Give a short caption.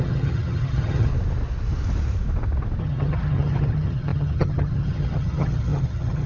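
A motorcycle on the move: wind buffeting the microphone over the running engine, with scattered small knocks.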